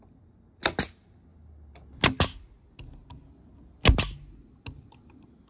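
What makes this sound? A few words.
nail gun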